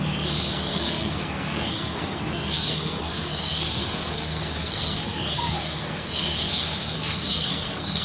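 Forest insects buzzing in repeated high pulses about a second apart, with one longer held buzz around the middle, over a low steady hum.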